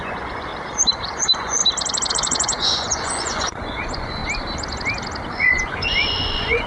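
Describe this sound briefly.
Marsh ambience: many birds singing, with overlapping chirps and trills throughout.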